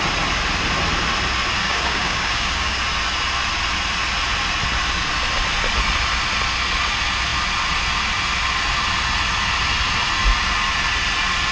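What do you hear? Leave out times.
Helicopter turbine engine and main rotor heard from inside the cabin, running steadily through takeoff and climb-out, with a steady whine over a low rumble.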